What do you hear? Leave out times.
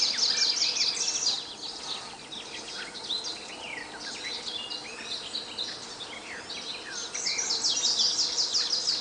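Greenish warbler singing: three loud phrases of fast, high, rapidly repeated notes.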